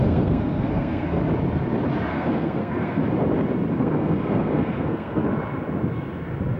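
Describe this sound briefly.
Airbus A320-214's two CFM56-5B turbofan engines at takeoff thrust as the airliner lifts off and climbs past.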